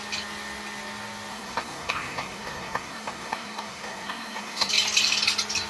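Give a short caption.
Electric wood lathe humming steadily as it spins a large block of wood, with loud cutting noise from the tool roughing the square blank down to a cylinder.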